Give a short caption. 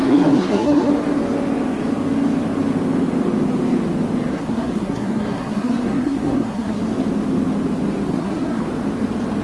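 A steady drone of stock-car V8 engines running at reduced speed under caution, their pitch slowly rising and falling as cars pass and recede.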